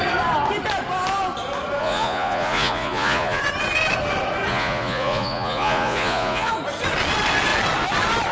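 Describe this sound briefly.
A basketball bouncing on a hardwood gym floor during play, with players and spectators calling out in the echoing hall.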